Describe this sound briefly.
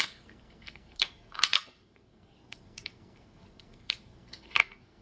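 Cooked Dungeness crab leg shells cracking and snapping as they are broken open by hand: about ten sharp, irregular cracks, some coming in quick pairs.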